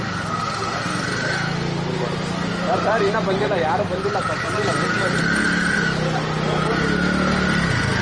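People's voices over a steady low hum of a running engine, with a brief burst of talk about two and a half seconds in.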